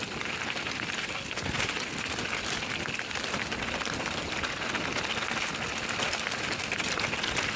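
Mountain bike riding fast down a gravelly dirt trail: steady tyre rush over the ground with many small clicks and ticks from stones and the rattling bike.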